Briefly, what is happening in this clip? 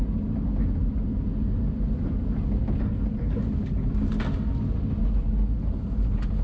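LiuGong excavator's diesel engine and hydraulics running under work, heard from inside the closed cab as a steady low drone. Scattered short knocks and cracks come through it as the machine handles pine logs and brush.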